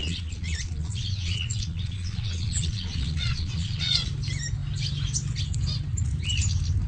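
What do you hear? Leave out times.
A mixed flock of aviary finches chirping and twittering with many short, high calls, over a steady low rumble.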